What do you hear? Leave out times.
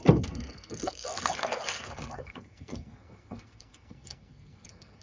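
Knocks and small clatter around a small fishing boat.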